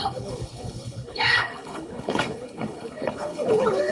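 Teenage students' voices chattering and calling out close by, overlapping, with one high shout about one and a half seconds in.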